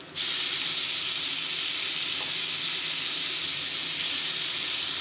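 Loud sizzling hiss as a heap of freshly washed, wet gima shak greens is dropped into hot mustard oil over fried potatoes in a steel wok. Only a faint frying sizzle at first; the sizzling starts suddenly about half a second in, holds steady, and eases slightly near the end.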